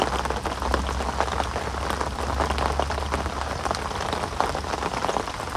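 Steady rain falling and pattering, a dense spread of small irregular drop ticks, with a low steady rumble underneath that eases off about halfway through.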